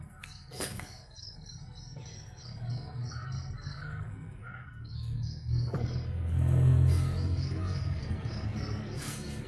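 A bird chirping in a fast run of repeated high notes, about five a second, which pauses and starts again about halfway through. Beneath it a low rumble swells and fades, loudest a little past the middle, with a sharp click just over half a second in.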